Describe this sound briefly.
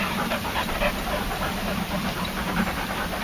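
A dog panting steadily after running to fetch a ball.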